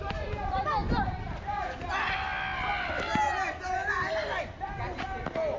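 Children's high voices shouting and calling out over one another, densest from about two seconds in until nearly five. A football's kicks and bounces on the hard court and running footsteps sound underneath.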